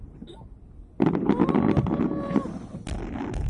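New Year's fireworks display: scattered pops, then about a second and a half in a sudden loud rush of dense crackling as a big volley of shells bursts, with a steady held tone over it for about a second. Several sharp bangs and deep booms follow near the end.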